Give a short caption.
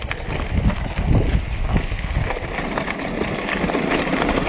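Mountain bike rolling down a loose, rocky singletrack: tyres crunching over stones and the bike rattling with a rapid, irregular clatter of small knocks, over a low rumble of wind on the microphone.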